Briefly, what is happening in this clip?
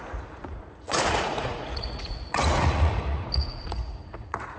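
Badminton rally: rackets striking a shuttlecock again and again, with sneakers squeaking and feet thudding on a wooden sports-hall floor, each hit echoing in the large hall.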